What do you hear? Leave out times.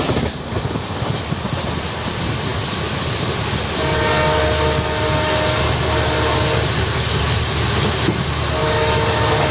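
Passenger train running at speed, heard from an open coach door: wheels clattering over rail joints and points, settling into a steadier rolling noise.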